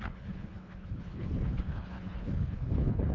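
Wind buffeting the microphone: a gusty low rumble that grows louder in the second half.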